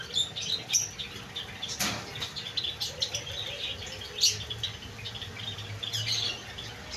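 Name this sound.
dove wings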